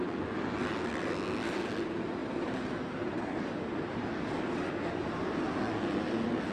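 Several Supercross dirt bike engines racing round the track: a steady engine drone whose pitch wavers up and down as the riders work the throttle.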